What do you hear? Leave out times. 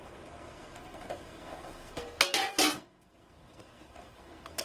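Stainless steel parts of an ultrasonic cleaner and a small steel cup clanking.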